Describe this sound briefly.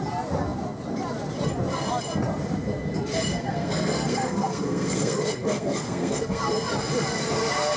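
Electric passenger train pulling out of a station, heard inside the carriage: steady running and wheel noise.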